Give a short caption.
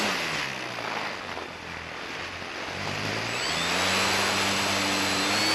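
Durafly Tundra RC plane's electric motor and propeller whining, heard from onboard with air rushing over the microphone.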